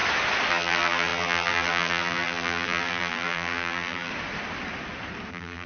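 Arena crowd applauding, the applause fading steadily away.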